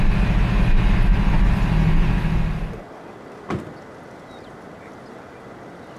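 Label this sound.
vehicle engine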